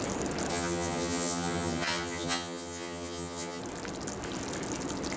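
Pot of water bubbling at a rolling boil on a stovetop, a steady hiss. Two short sharp clicks come about halfway through.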